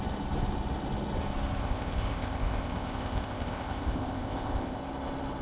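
Sailboat's inboard diesel engine running steadily while the boat motors along, with a steady low rumble and a few held tones in its drone.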